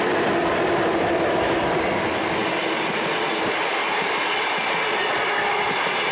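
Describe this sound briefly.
EP1M electric locomotive and a long train of passenger coaches running past close by.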